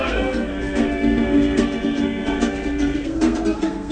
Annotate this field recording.
During a walk through Tbilisi, Georgia, we encounter a pair of young men singing for money in an underground passage.